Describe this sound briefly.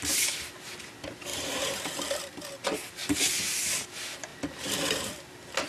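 Handheld Fast Fuse adhesive applicator drawn across the back of a sheet of paper in repeated strokes, laying down adhesive with a rubbing, rasping sound, with a few sharp clicks between strokes.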